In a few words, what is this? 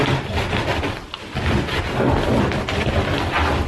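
cushions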